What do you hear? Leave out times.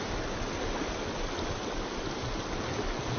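Shallow river rushing steadily over cobbles and through riffles, heard up close as an even, unbroken hiss of running water.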